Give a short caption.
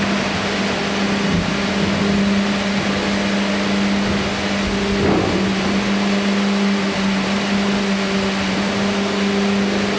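Fimaksan Fi.120 tandem band saw running and sawing a log as the Fi.130 hydraulic carriage carries it through: a steady machine hum under the hiss of the cut. A few brief knocks stand out along the way.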